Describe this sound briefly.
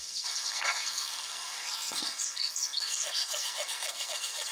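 Small birds chirping in quick repeated series.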